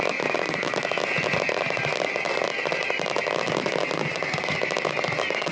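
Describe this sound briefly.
Fireworks display: shells bursting and crackling in dense, rapid succession, with no let-up.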